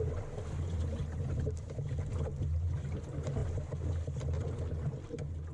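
Wind rumbling on the microphone of a small sailing dinghy under way, a steady low buffeting with the wash of the sea and a few light knocks.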